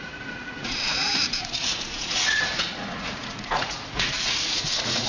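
Metal crutches tapping and shoes scuffing on a tiled floor as a man in leg braces walks, irregular clicks over a steady hiss, with voices in the background.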